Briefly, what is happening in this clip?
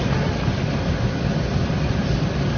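Steady low hum inside an Airbus A380's passenger cabin as the aircraft taxis.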